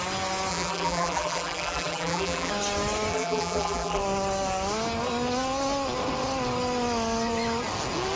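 A hippopotamus farting: one long unbroken blast with a buzzy, pitched tone that wavers and rises a little past the middle, with a brief rougher patch near the end.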